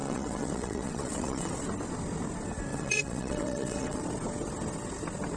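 Motorcycle engine running steadily under way, with wind rushing over the microphone. A short, sharp high sound comes about two and a half seconds in.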